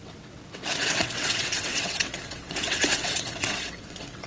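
Paper burger wrapper crinkling as it is handled, in two stretches: the first begins about a second in, the second stops just before four seconds.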